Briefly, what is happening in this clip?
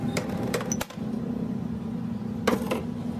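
Scattered light clicks and clinks of steel hand tools being picked up and worked against a steering tie rod end's ball-pin socket held in a vise.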